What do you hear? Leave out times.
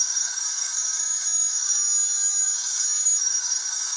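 DCC sound decoder in an N-scale ScaleTrains Union Pacific GTEL model playing the gas-turbine shutdown sequence. A loud, hissing high-pitched turbine whine holds steady.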